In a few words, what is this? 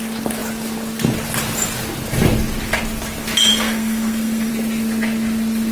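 waste compactor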